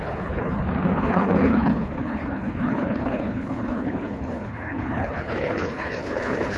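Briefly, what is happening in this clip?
Jet aircraft engine roaring during a low fly-by display, swelling loud and fading back several times as the jet passes and turns over the field.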